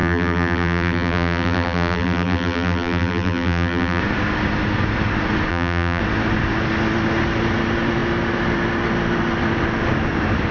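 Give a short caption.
Honda Hornet 900's inline-four engine running under way, its pitch rising and falling with throttle and gear changes, under a steady rush of wind noise on the microphone.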